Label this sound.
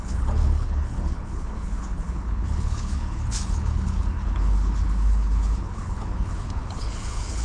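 spray can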